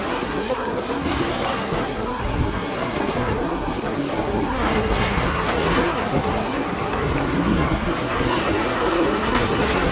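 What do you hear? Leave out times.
Steady rushing of fast river current, with wind buffeting the microphone.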